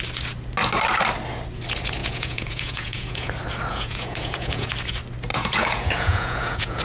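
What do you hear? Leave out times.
Toothbrush bristles scrubbing a differential gear in quick back-and-forth strokes, a dry rapid scratching over the metal teeth, with a few louder bursts of scrubbing.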